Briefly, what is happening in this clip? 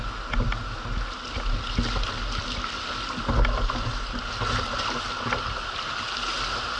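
Fishing kayak being pushed out through shallow surf, with water splashing and washing around the hull and wind buffeting the microphone.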